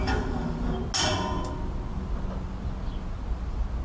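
A single sharp metallic clank with a brief ringing tail about a second in, from the crank handle of a hand-crank rotary drum pump being worked and let go, with a few light ticks just before.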